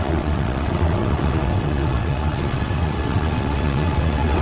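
Trenord ETR425 electric multiple unit (an Alstom Coradia Meridian) rolling slowly into a station. It is a steady low rumble with a faint thin whine, growing a little louder near the end as it comes closer.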